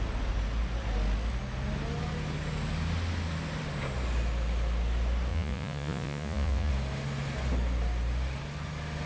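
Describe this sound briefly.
Caterpillar 966H wheel loader's diesel engine running under load, its pitch rising and falling again and again as it is revved up and down.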